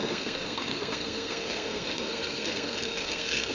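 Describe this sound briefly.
TIG welding arc on thin sheet steel, held steady while filler rod is dabbed in: a quiet, steady hiss and sizzle with a faint hum and scattered small crackles.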